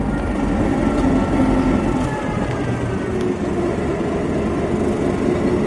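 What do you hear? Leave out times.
Diesel locomotive running and moving slowly at low speed, a steady engine hum.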